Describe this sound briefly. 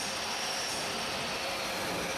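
Six-line plastic bag making machine running: a loud, steady mechanical rushing noise with a faint steady tone through it.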